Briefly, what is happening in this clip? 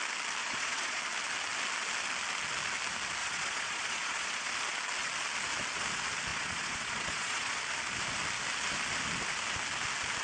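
Steady rain falling on a Bonfus Duos 2P tent, heard from inside the tent: an even, unbroken hiss of rain on the fabric.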